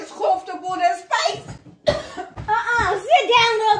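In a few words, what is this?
child voice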